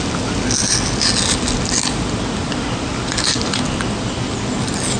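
A purple-faced langur biting into a slice of watermelon: a run of short, crisp bites about a second in, then another quick cluster just after three seconds.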